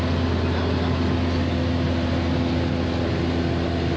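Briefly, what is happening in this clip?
Steady drone of a light propeller plane's engine and propeller in cruise, heard from inside the cabin, with a constant low hum under a wash of noise.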